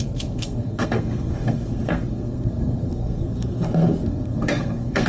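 A small cleaning brush scraping and clicking inside the blade housing of a Wahl Detailer trimmer, working out packed hair that oil has made sticky. There are scattered light scrapes and a few sharper clicks near the end, over a steady low hum.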